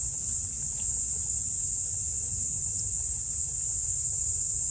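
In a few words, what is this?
cricket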